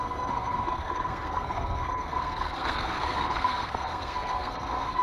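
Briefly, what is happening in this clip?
Kona mountain bike rolling along a wet grassy trail with patches of snow: steady tyre noise with light rattling from the bike, over a steady high whine.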